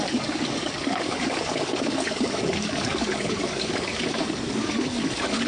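Thin streams of natural spring water running from spouts under a wooden trough and splashing into a pool below: a steady trickling with small irregular splashes.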